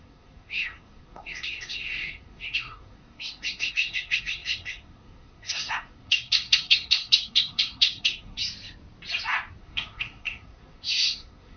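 Budgerigar chirping and chattering, with two quick runs of short repeated notes, about seven a second, in the middle.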